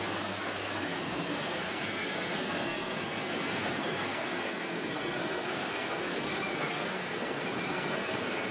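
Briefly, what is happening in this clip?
Norfolk Southern freight train passing close by.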